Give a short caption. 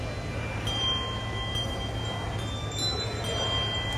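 Handbell choir ringing a slow carol.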